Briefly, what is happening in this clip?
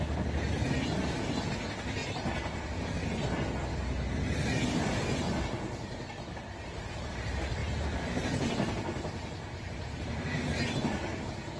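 Humsafar Express passenger coaches passing close by at speed, steel wheels rolling and clattering on the rails.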